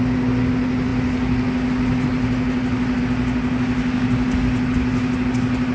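Steady low mechanical hum over an even hiss.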